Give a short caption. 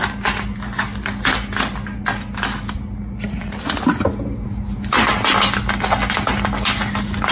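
Plastic K-cup coffee pods being handled and set into a wire basket, giving irregular clicks and clatters throughout, over a steady low hum.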